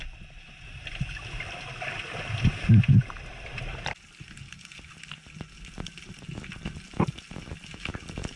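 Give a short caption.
Underwater sound picked up by a diving camera: a dense crackle of small clicks over a low water rumble.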